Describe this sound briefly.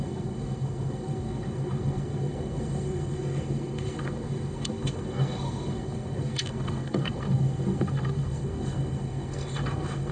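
Passenger train running at speed, heard from inside the coach.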